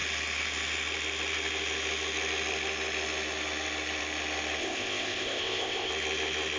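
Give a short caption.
Electric polisher spinning a polishing pad steadily on a plastic headlight lens, working polishing compound in, with a low motor hum and a steady high whine. This is the polishing stage of a headlight restoration.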